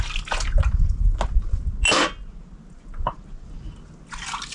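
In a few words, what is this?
pouring water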